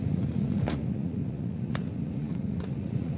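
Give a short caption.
Steady low rumble of wind buffeting the microphone, with scattered sharp clicks as hands work at the rock.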